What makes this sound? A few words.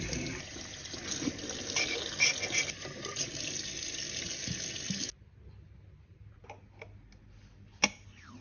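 water tap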